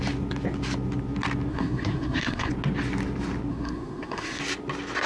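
Plastic Blu-ray cases being handled and moved on a wooden table: a string of sharp clicks and taps, loudest in the middle. A low steady hum underneath stops about three and a half seconds in.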